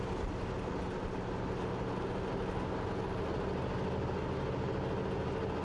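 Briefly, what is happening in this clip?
Steady drone of a semi truck's diesel engine and road noise inside the cab while cruising at highway speed.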